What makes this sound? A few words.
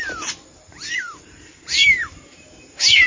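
kitten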